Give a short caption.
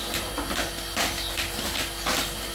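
A long thin wooden rolling pin rolling out flatbread dough on a round wooden board, making irregular clicks and knocks. A steady hum runs underneath.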